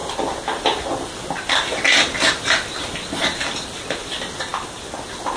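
A dog eating from its food bowl: irregular crunches and clicks of chewing and of the bowl, loudest about two seconds in.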